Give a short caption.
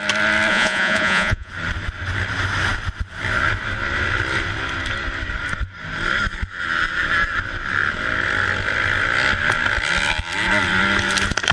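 A 250 four-stroke motocross bike's engine being ridden hard: it rises and falls in pitch again and again as the throttle is opened and shut, with several short sudden dips when the throttle is chopped. It is heard from a helmet-mounted camera.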